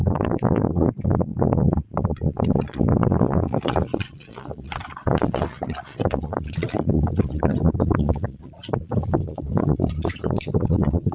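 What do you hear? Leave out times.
Water splashing and knocking against a wooden boat as a bamboo eel trap is handled and emptied, with people talking.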